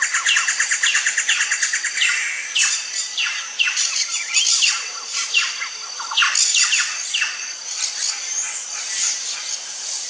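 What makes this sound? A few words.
bird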